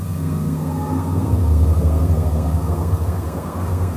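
Low rumble of a car's engine and road noise heard from inside the moving vehicle, growing louder about one and a half seconds in.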